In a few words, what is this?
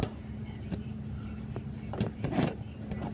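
camera handling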